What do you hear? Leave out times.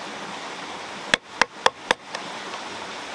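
A knife blade chopping into a bamboo tube laid on a wooden log.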